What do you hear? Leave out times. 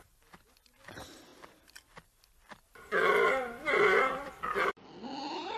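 Fallow deer bucks calling.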